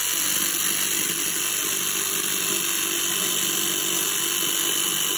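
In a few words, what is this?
jigsaw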